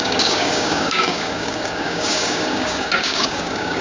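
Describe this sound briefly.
Metal ladle stirring a thick onion-tomato masala in a large aluminium pot, scraping and clinking against the pot now and then over steady sizzling.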